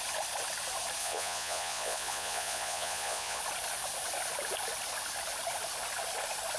種瓜坑溪, 成功里 - In the middle of a small stream
Small streams, In the middle of a small stream
Zoom H2n MS+ XY+Spatial audio
Nantou County, Taiwan, 27 July